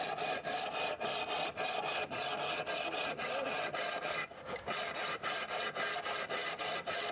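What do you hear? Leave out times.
Titanium-carbide grit rod saw in a hacksaw frame sawing through a ceramic tile in quick, even back-and-forth strokes, cutting on both the push and the pull while following a curved line.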